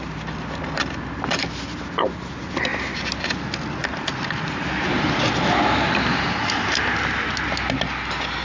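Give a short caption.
Sharp plastic clicks and taps from handling the rear-view camera's wiring connector inside the liftgate trim panel as the plug is pushed together; the connector itself gives no latching click.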